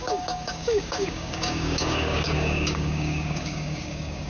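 A metal spatula clanking and scraping against a steel wok as stir-fried basil pork is scooped out: a run of sharp clanks in the first two and a half seconds, then a steadier scraping rumble.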